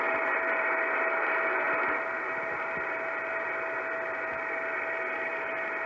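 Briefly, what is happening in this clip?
Icom IC-751 shortwave receiver hissing with band noise in single-sideband mode, with a steady whistle of a carrier beneath the hiss.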